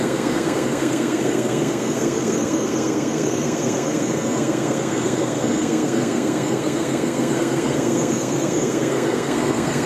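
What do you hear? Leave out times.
Steady in-flight engine and airflow noise heard from inside a military trainer aircraft's cockpit, a continuous drone with a faint high whine that wavers slightly in pitch.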